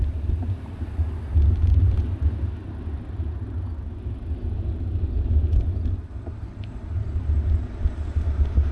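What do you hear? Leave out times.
Wind buffeting an action camera's microphone while cycling, a loud, uneven low rumble.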